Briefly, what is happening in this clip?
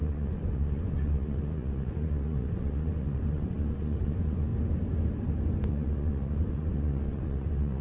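Airliner cabin noise on final approach: a steady, deep rumble of engines and airflow, with a few faint clicks.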